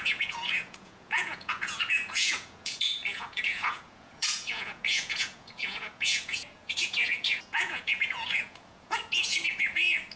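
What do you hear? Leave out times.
Pet budgerigar chattering.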